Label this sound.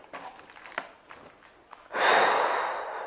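breathing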